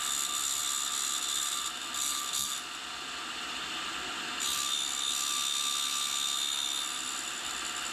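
Tool and cutter grinder running, spinning a reinforced cutoff wheel against a high-speed steel tool blank: a steady high-pitched whine over a grinding hiss, its tone shifting slightly about two and a half and four and a half seconds in.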